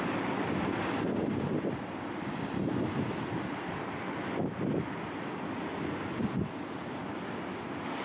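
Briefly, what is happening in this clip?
Wind buffeting the microphone over a steady rush of sea surf, with a few short, louder gusts.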